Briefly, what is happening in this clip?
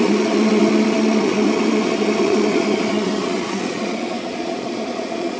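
Heatline gas boiler's fan running steadily.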